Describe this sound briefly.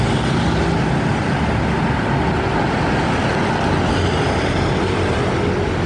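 Steady background road traffic noise.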